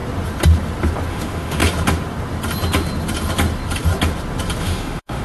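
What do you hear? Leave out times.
Small metal kit parts and a hand tool clicking and tapping as a model steam engine is assembled by hand.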